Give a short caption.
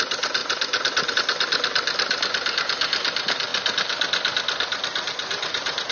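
Homemade drink-can Stirling engine running steadily, its crank and linkage clattering in a fast, even rhythm as it drives a small generator.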